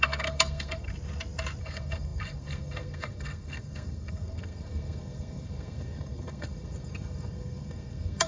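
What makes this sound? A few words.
wrench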